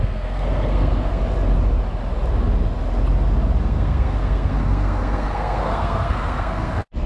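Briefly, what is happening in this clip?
City road traffic with a double-decker bus driving past, a steady loud rumble heavy in the low end.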